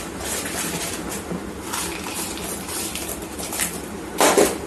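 Light clicks and scrapes of a spatula in a plastic mixing bowl, with one sharp knock about four and a half seconds in as a plastic bowl of crushed biscuits is tipped and knocked against the mixing bowl.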